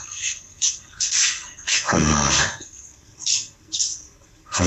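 A cat growling over food: low, drawn-out growls about two seconds in and again at the end, with short hissy noises between.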